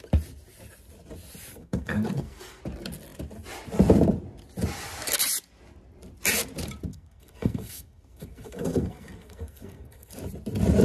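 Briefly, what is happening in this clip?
Cardboard boxes being handled and shifted: irregular thunks, scrapes and rustles of cardboard, with a few sharper knocks.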